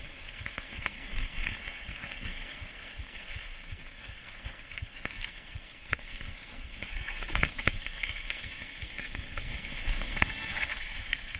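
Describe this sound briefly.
Mountain bike rolling fast down a gravel track: tyres crunching on gravel.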